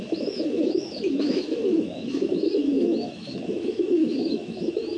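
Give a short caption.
Pigeons cooing steadily over one another, with lighter chirping calls higher up. Three brief gaps of dead silence break the sound.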